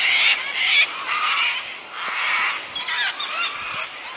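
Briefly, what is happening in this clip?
A dense, continuous chorus of many birds calling at once.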